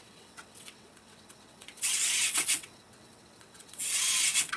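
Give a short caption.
Cordless drill-driver with a Phillips bit driving in the four screws that hold the brace over a golf buggy's motor.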